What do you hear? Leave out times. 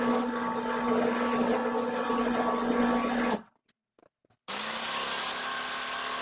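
Three power-tool passages separated by brief breaks.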